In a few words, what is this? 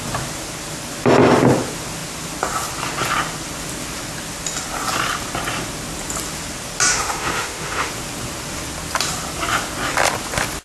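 spoon and bowl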